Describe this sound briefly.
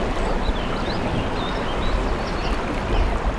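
Steady rush of a flowing river.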